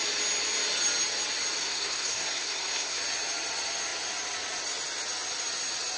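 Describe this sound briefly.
Festool TSC 55 K cordless plunge-cut track saw running at full speed through a 45 mm-deep cut in oak.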